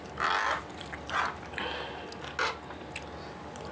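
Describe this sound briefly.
Maggi instant noodles being slurped and chewed close to a clip-on microphone, with forks clicking against the tray.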